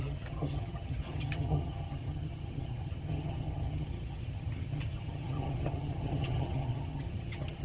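Passenger train running, a steady low rumble of the wheels on the rails heard from inside the carriage, with a few faint clicks.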